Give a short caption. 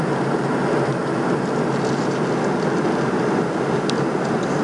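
Airliner cabin noise in flight: the steady, even drone of the engines and rushing air, heard from inside the cabin.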